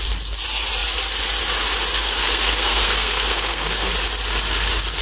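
Seasoning frying in a pan of hot oil: a steady, loud sizzle.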